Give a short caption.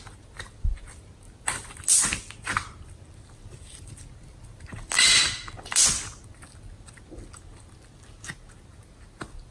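Pink slime being pulled out of its plastic cup and squeezed by hand.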